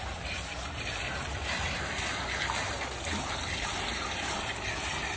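Fountain water splashing steadily: low jets bubbling up in a tiled pool and water spilling over its edge, growing a little louder about one and a half seconds in.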